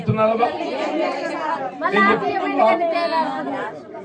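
Speech only: a man talking into a handheld microphone.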